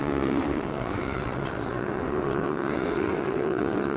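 Airbus A350-900's Rolls-Royce Trent XWB turbofans at climb power as the airliner climbs away after takeoff: a steady jet rumble with a wavering low drone.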